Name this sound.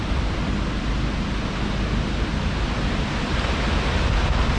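wind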